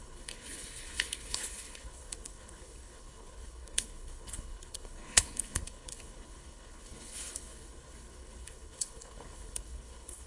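Small plastic LEGO pieces clicking and tapping as they are handled and pressed together, in scattered, irregular clicks over a low steady hum.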